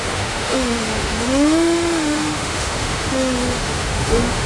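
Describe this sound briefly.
Heavy rain falling steadily.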